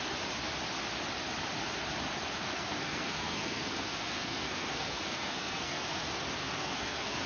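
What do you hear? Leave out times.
Curug Malela waterfall and the rocky river below it rushing: a steady, full wash of falling water that grows slightly louder.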